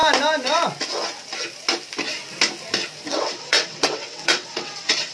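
Metal spatula stirring garlic and onion frying in oil in a wok, with repeated sharp clacks of the spatula against the pan over a steady sizzle. A short pitched, voice-like sound comes in the first second.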